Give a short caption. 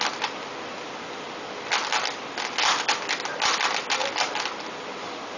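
Rubik's cube being turned by hand: quick runs of plastic clicks and clacks as the layers snap round.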